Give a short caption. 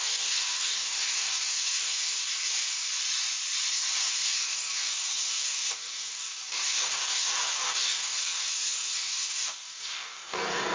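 Hand-held plasma cutter torch cutting rusted sheet steel, its compressed-air arc giving a steady loud hiss that stops and restarts several times.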